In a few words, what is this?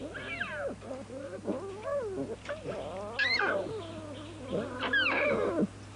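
lion cub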